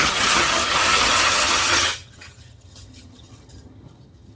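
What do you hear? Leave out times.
A sharp clunk.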